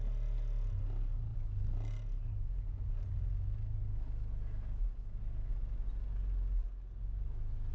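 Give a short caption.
Honda B20B four-cylinder engine running at low revs through an aftermarket Vibrant exhaust, heard from inside the Civic's cabin as the car creeps along: a deep, steady low note with a few brief dips.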